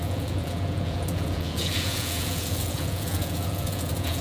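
Busy market-stall ambience: a steady low machine hum with a noisy wash over it and voices in the background.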